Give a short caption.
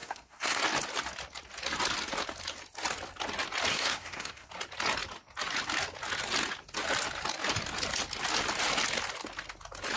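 Clear plastic bag and the brown paper wrapped around a transmission pump crinkling irregularly as they are handled and pressed to squeeze the air out of the bag.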